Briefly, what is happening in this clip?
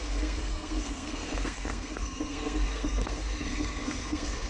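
Traxxas TRX-4 RC crawler driving and towing a trailer over wet gravel and slush, heard from a camera riding on the trailer: a steady running noise with scattered small clicks and crunches from the wheels on the ground, over a constant low rumble.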